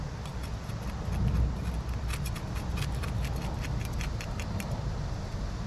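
A large knife scraping a freshly caught fish on a rock, a run of quick, sharp scrapes in the middle as the scales come off, over a low, steady rumble.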